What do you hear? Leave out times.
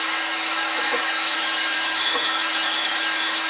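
Electric drill spinning a degasser stick in a bucket of fermented wash, stirring out the dissolved gas.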